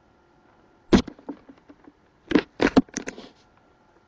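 A child makes a few loud, sharp, clipped sounds right at the webcam microphone: one about a second in, then three quick ones about a quarter second apart near the end.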